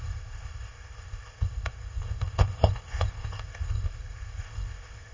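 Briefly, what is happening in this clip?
Windsurfer under sail: a steady low rumble of wind and water against the camera on the rig, with scattered sharp clicks and knocks as the board and rig are jolted by the chop.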